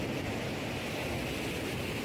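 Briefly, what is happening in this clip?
Sea surf washing on the beach.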